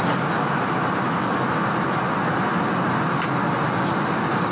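Steady running noise of an E2-series Shinkansen train, heard inside the passenger cabin, with a couple of faint clicks near the end.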